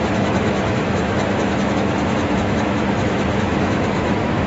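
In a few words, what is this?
pencil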